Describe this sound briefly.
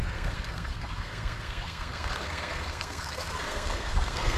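Water flowing out through a breach dug in a beaver dam as the flooded pond drains.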